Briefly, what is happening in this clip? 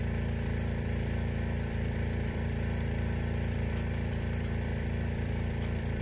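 Harbor Freight water pump's small engine running steadily while it pumps water out to the spray hose.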